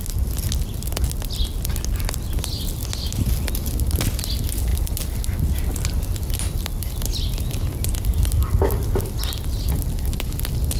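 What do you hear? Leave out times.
Open wood fire crackling under a cooking pot, with many irregular sharp pops, over a steady low rumble.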